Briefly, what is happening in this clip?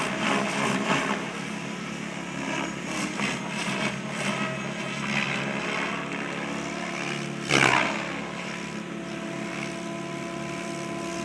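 Electric RC helicopter in flight: a steady rotor and motor whine.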